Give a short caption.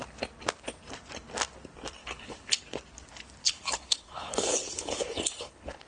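Close-miked eating of chicken feet in chilli sauce: a steady run of chewing and biting, with crunching and sharp wet clicks as the skin and cartilage are chewed.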